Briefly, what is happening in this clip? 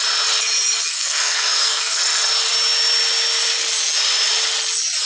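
Corded electric angle grinder with a metal-grinding disc running continuously against steel, rounding off the sharp corners of a tractor drawbar piece: a steady grinding noise over the motor's whine, its pitch sagging slightly now and then as it is pressed harder.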